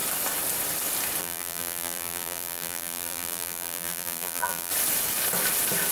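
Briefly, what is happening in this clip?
Raw shrimp sizzling in hot oil in a cast iron skillet.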